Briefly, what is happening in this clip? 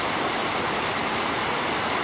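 Dzhur-Dzhur waterfall pouring onto rocks in a steady, unbroken rush of falling water.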